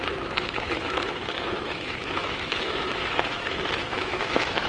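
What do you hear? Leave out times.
Outdoor ambience.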